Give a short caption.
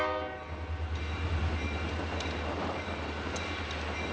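Diesel freight locomotive's multi-chime air horn sounding for a grade crossing as the train approaches: two long blasts, two short ones.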